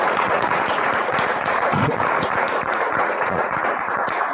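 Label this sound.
applause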